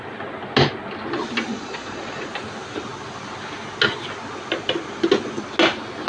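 Sharp plastic clicks and knocks from parts of an Usha Stitch Queen sewing machine being handled: one click about a second in, then a run of clicks from about four seconds in, the loudest two near the end as the accessory box of the free arm is pushed back into place.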